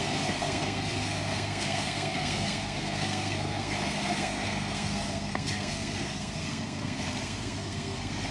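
Engine of a passenger river cruiser running with a steady low hum as the boat moves slowly away through a lock; the hum weakens about halfway through.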